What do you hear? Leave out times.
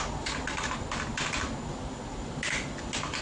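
Computer keyboard being typed on: quick runs of key clicks.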